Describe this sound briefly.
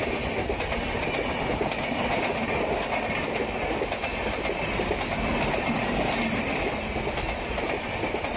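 Konark Express passenger train running steadily, its wheels clattering over rail joints in a continuous clickety-clack.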